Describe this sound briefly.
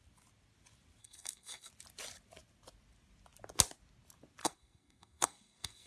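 Clear slime being pressed against and pulled off a badminton racket's strings.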